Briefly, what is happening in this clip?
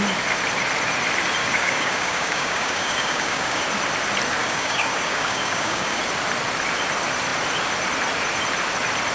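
Tawny fish owl hooting.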